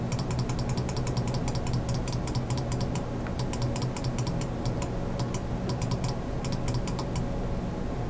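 A computer mouse button clicked rapidly over and over, about three or four clicks half a second in uneven runs with a couple of short pauses, over a low steady hum.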